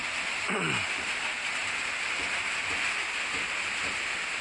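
Steady rain falling, an even hiss, with a short sound that falls steeply in pitch about a second in.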